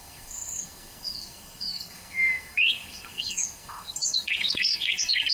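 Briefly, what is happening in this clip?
Small birds chirping and trilling in quick, repeated high phrases, with a few buzzier calls mixed in.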